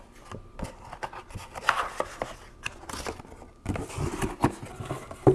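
Cardboard box and paper being handled on a table: an uneven run of light knocks, scrapes and rustles, busier in the second half.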